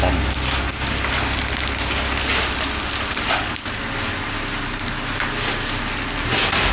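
Continuous band sealer running with a low hum, with scattered clicks and crackles of a plastic bag being handled at the sealing bands. One sharp click comes about six and a half seconds in.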